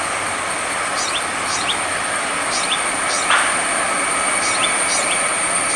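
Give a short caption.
Rural ambience of a steady high insect drone with short bird chirps repeating, often in threes, over the faint sound of a distant diesel-hauled goods train of tank wagons approaching.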